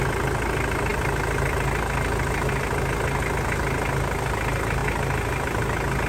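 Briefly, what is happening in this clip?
Mitsubishi Pajero Fieldmaster engine idling steadily under the open hood with the air conditioning running, while the refrigerant charge is checked on the manifold gauges.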